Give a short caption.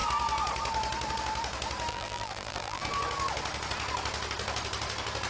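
Old farm tractor engine running, a rapid, even chugging as it pulls a loaded trailer, with people's voices calling out over it.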